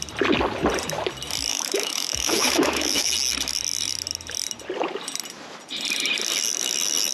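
Spinning reel rattling and clicking in quick runs as its handle is cranked against a hooked trout, the mechanism chattering in three stretches with short gaps between.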